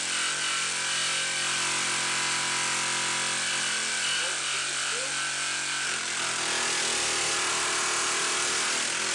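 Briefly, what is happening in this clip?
Ryobi brushless cordless jigsaw cutting through a 2x4 with the orbital action on, the blade running steadily under load.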